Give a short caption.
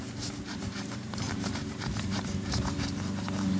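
Sidewalk chalk scratching and rubbing on asphalt as a drawing is coloured in, a quick run of short scratchy strokes.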